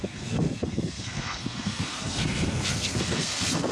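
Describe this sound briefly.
Radio-controlled model jet's turbine engine at full power through its takeoff roll and climb-out, a rushing hiss that grows stronger, over heavy wind gusts buffeting the microphone.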